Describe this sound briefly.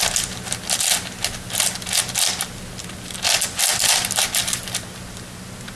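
Plastic layers of an 8x8 puzzle cube being turned by hand.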